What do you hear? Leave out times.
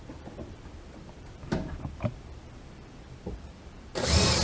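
Cordless drill boring a hole into the metal of a pickup bed's side wall.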